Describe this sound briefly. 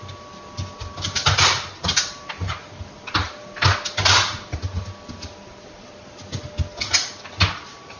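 Metal bench scraper cutting through bread dough and knocking against the countertop: irregular sharp taps and clacks, with softer sounds of hands working the dough between them.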